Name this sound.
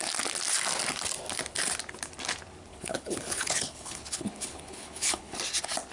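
card pack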